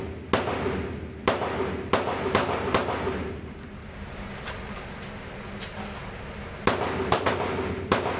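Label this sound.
gunshot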